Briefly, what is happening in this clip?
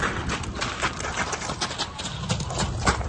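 Hoofbeats of a saddled horse circling on a lunge line over packed dirt.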